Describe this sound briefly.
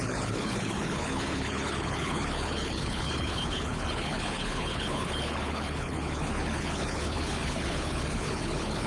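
Heavy road traffic of motorcycles and cars, many engines running together in a loud, steady din.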